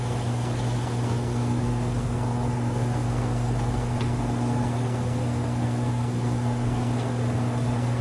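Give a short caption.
Electrolux LFE10 front-load washing machine running mid-cycle.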